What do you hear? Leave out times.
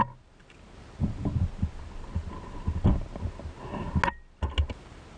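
A metal hand tool clicking, knocking and scraping against the pressed-steel body and dual wheel hub of a vintage Tonka toy truck as the wheels are worked loose, with a handful of sharp metal clicks.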